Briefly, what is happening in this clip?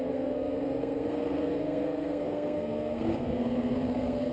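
Race car engine heard from on board at racing speed.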